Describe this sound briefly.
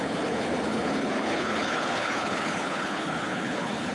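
Class 150 Sprinter diesel multiple unit departing.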